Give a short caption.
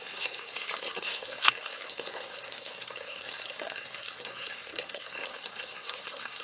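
Water poured slowly from a glass beaker, trickling onto potting soil in a plant pot as a steady, gentle dribble.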